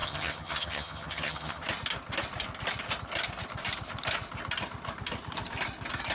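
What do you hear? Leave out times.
Single-cylinder 8 hp diesel engine running steadily with a rapid, even thudding beat, driving a toka chaff cutter through a line shaft. Sharp, regular clatter from the cutter's blades chopping green fodder rides over the engine.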